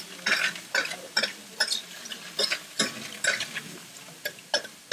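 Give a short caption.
A utensil stirring food in a stainless steel pan, clicking and tapping against the metal in irregular strokes.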